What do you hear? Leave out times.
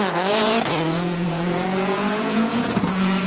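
Citroen C4 WRC rally car's turbocharged four-cylinder engine revving hard, its pitch climbing and dropping sharply with throttle lifts and gear changes. After a break, a stationary Skoda Fabia WRC's engine is blipped.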